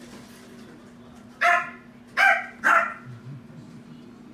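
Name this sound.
dog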